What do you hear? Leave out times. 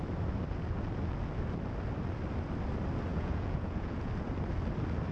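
Steady drone of a single-engine light plane's propeller and piston engine in flight, mixed with heavy wind rushing over an outside-mounted GoPro's microphone.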